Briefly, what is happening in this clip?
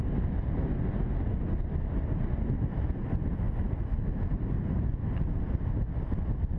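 Wind buffeting the microphone of a camera moving fast down a road: a loud, steady low rush.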